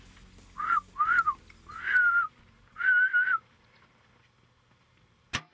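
Four short whistles, each rising and falling in pitch, to stop a walking pronghorn buck for a shot. About two seconds later come two sharp snaps half a second apart: the bow's shot and the arrow hitting the buck.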